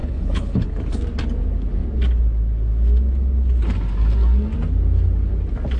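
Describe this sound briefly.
Off-road 4x4's engine running at low speed, its revs rising and falling as it crawls over a rocky trail, with frequent knocks and rattles throughout.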